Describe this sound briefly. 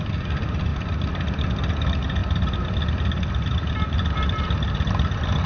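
Motorcycle engines running steadily, the rider's 2015 Triumph Bonneville T100 air-cooled parallel twin among many other motorcycles.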